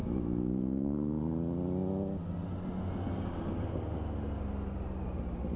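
Yamaha XSR900's inline-three engine pulling hard, its pitch rising for about two seconds, then dropping suddenly about two seconds in and running on steadily.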